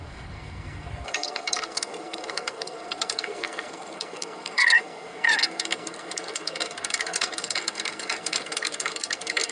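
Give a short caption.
Ratchet wrench clicking rapidly as the brake caliper bracket bolts are run in, over a steady hum.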